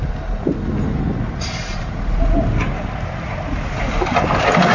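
Caterpillar 140H motor grader running as it moves forward with its blade down, pushing through gravel and mud. A gritty scraping noise builds over the last second or so.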